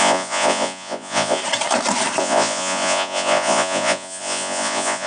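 Cardboard box and plastic packaging tray of a toy blaster being pulled open and handled: irregular crinkling, rustling and sharp clicks.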